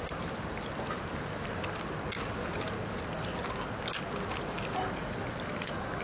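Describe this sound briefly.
Cats eating dry kibble from plastic tubs: faint, irregular crunches and clicks of chewing.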